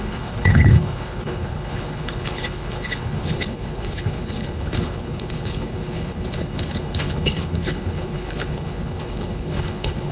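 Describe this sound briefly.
A fork mashing a ripe banana in a bowl.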